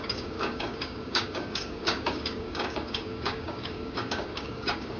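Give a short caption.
Engine hoist being worked to raise a boat engine on its chain.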